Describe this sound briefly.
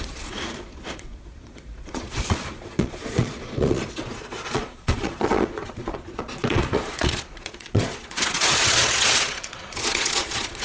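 Cardboard shoebox handled and opened by hand on a wooden table, with a few sharp knocks and taps.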